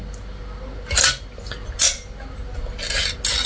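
Hand-held caulking-style glue gun clicking sharply twice as its trigger is squeezed to push glue out, then a short rasping noise as the nozzle runs the glue bead along the aluminium baffle's groove.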